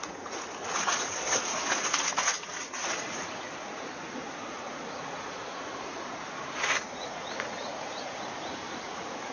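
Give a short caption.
Blue polyethylene tarp rustling and crinkling in bursts, with sharp crackles.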